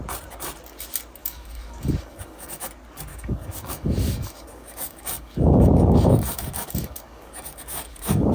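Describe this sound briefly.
Paper Mate Sharpwriter pencil drawing on a sheet of sketch paper.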